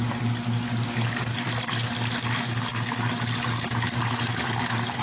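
Annatto water pouring in a steady stream into a plastic mixing bowl of sugar, flour and eggs, the bowl filling and the liquid frothing as it lands.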